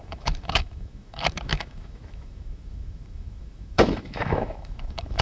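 M1886 Lebel rifle in 8x50R firing a single loud shot about three and a half seconds in, its echo trailing off for about a second. Before and after the shot the turn-bolt is worked, giving short metallic clacks, and the echo of an earlier shot is still dying away at the start.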